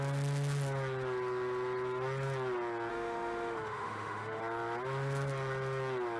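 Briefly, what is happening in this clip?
Bixler 2 RC glider's electric motor and propeller, heard from on board, whining steadily with its pitch rising and falling as the throttle changes.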